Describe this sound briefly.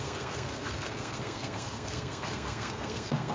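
Tap water running steadily into a stainless-steel sink as a gutted fish is rinsed under it. A few sharp knocks from handling the fish come through.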